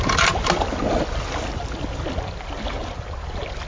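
Two sharp cracks from the hunter's rifle about half a second in, a quarter of a second apart, over a steady low rush of river water and wind.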